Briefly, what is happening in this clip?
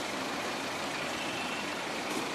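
Road traffic.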